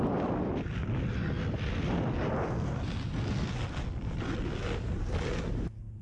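Strong wind buffeting the microphone of a camera carried by a snowkiter riding at speed, a loud gusty rush. About six seconds in it drops suddenly to a quieter, steadier hiss.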